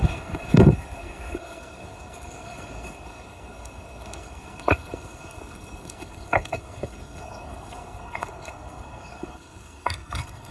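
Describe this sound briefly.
Scattered knocks and clatters as bricks are handled and set down around a bed of wood embers.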